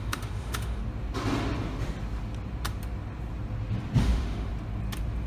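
A few sharp clicks a second or more apart and two short rustling swishes, one about one and a half seconds in and one about four seconds in, over a steady low room hum.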